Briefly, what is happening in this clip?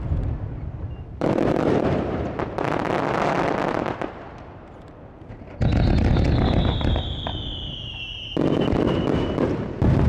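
Fireworks display: a sharp bang.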